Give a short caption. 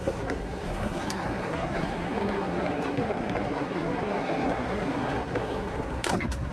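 Holden EH driving on an unsealed dirt road: engine running under the steady rumble of tyres and road noise.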